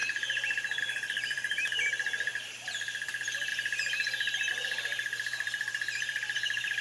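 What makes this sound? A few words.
birds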